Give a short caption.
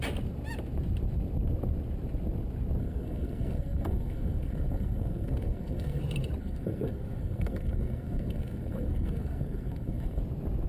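Wind buffeting the microphone and water rushing along the hull of a Merit 25 sailboat under sail, with a few sharp knocks from the boat, about three.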